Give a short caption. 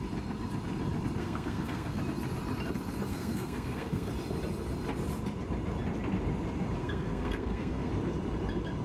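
Narrow-gauge steam train passing: a small saddle-tank locomotive working by with a rake of goods wagons, the wheels clattering over the rail joints.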